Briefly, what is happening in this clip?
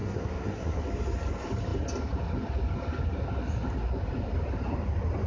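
JR West 201 series electric commuter train running at speed, heard from on board: a steady heavy rumble of wheels on rails with a faint steady whine over it.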